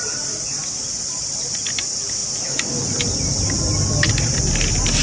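Steady, high-pitched insect chorus, faint and unbroken. A low rumble grows in under it over the second half, with a couple of small clicks.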